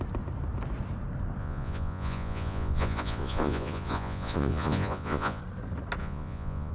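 Wind rumbling on the microphone, with a run of sharp metal clicks and knocks from about two and a half to five seconds in as pliers work the hook out of a small tautog.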